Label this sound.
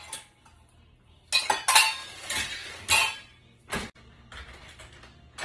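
dishes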